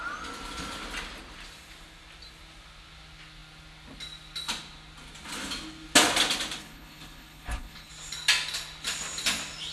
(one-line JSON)
{"title": "refrath, in der taufe, mietshausrenovierung und tiefgaragentor", "description": "arbeiten an mietshausfassade, rufe der arbeiter, fahrten des aussenaufzug, das öffnen des tiefgaragengitters, herausfahren eines pkw, schliessen des tores, hämmern und bohren\nsoundmap nrw - social ambiences - sound in public spaces - in & outdoor nearfield recordings", "latitude": "50.96", "longitude": "7.11", "altitude": "80", "timezone": "GMT+1"}